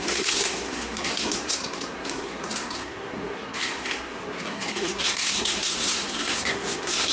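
Crisp fried pappadams being snapped and crumbled by hand into a frying pan: a dense, irregular crackling of many small brittle snaps.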